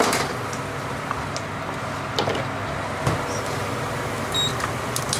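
Chopped onions sizzling softly in oil in a large stainless steel pot, over a steady mechanical hum, with a metal slotted spoon knocking against the pot a few times. A short beep sounds near the end.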